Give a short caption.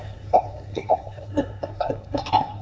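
A young boy laughing hard, in several fits of belly laughter with short breaks between them.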